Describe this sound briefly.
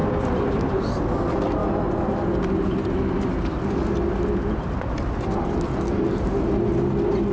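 A crowd singing a slow chant together, the voices holding long notes, with people talking nearby.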